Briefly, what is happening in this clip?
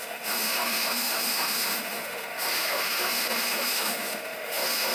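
Sieg SC3 mini lathe running while a facing tool cuts a cast iron workpiece.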